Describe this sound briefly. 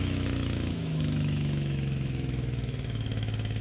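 High-horsepower diesel pulling tractor engine revving hard.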